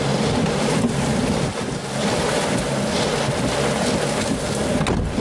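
Strong wind and heavy rain beating on a car's windshield and body, with a windshield wiper sweeping and a low steady hum underneath. A single sharp knock comes about four and a half seconds in.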